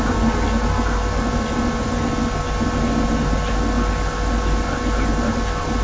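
Steady background hum: a low rumble with several fixed tones running unchanged throughout.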